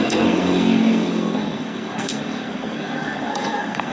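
Handling sounds from a Fugu Eiji spinning reel as it is taken apart. There is one sharp click about two seconds in and a few lighter ticks near the end.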